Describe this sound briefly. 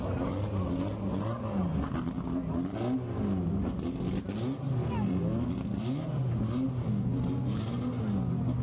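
Several banger racing cars' engines running at once, their notes repeatedly rising and falling as the drivers rev, lift off and pass at different distances.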